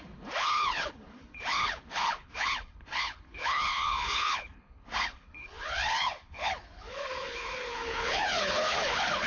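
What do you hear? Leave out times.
FPV racing quadcopter with four XNova 2204 2300kv brushless motors spinning three-blade 5.1-inch props: a whine that rises and falls sharply with many quick throttle punches.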